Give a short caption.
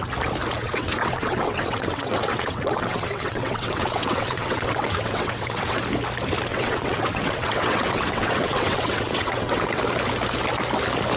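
Water splashing and slurping as a dense crowd of big fish jostles and gulps at the surface in a feeding frenzy, a continuous patter of many small splashes.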